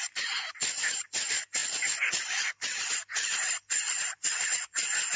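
Coucal nestlings begging, a run of harsh hissing rasps repeated about twice a second.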